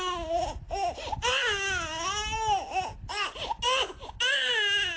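Loud baby-like crying: a run of long, wavering wails, each rising and falling in pitch, broken by short gaps.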